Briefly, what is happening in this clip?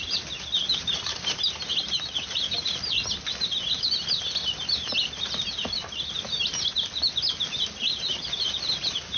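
A brood of baby chicks peeping non-stop: many short, high-pitched peeps overlapping one another.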